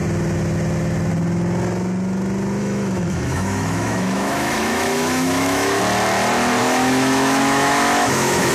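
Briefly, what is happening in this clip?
A 1988 Pontiac Trans Am's L98 5.7-litre V8, breathing through headers and a full aftermarket exhaust, making a dyno pull with the wheels driving the rollers.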